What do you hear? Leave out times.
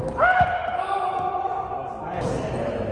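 Racquetball rally in an enclosed court: sharp smacks of the ball off racquets and walls echo in the hard-walled court.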